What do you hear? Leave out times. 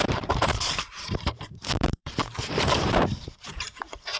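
A Roosevelt elk rubbing its fur and body against a trail camera, with loud scraping, rustling and knocking right on the camera housing.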